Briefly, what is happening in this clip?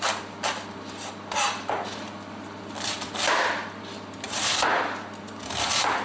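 Chef's knife chopping cabbage finely on a plastic cutting board.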